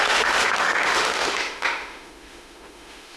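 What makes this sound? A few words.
applause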